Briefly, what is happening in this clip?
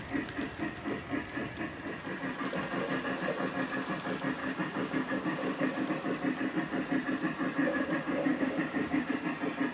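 Lionel O gauge Polar Express model train running on the layout track, with the steam locomotive's sound system chuffing in a fast, even rhythm.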